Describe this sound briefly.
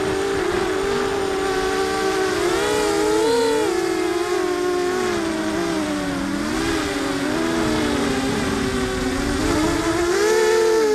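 Small FPV quadcopter's brushless motors and propellers buzzing, heard from a camera on the aircraft; the pitch keeps rising and falling as the throttle changes.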